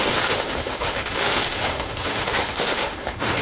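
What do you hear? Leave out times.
Plastic poly mailer bag crinkling and rustling as it is handled and opened, in irregular bursts.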